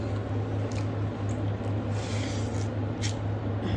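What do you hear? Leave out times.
Eating rice and curry by hand: fingers squishing and mixing rice on a plate, with chewing and scattered wet mouth clicks and smacks. A steady low hum runs underneath.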